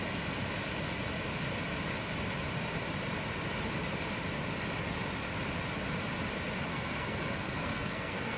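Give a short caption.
Large waterfall in full flow, heavy white water pouring over a wide rock ledge: a steady, continuous rush of water noise.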